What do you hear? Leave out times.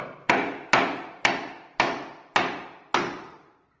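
Hammer blows on a thick wooden shelf, tapping it onto its hidden steel-rod supports in the wall.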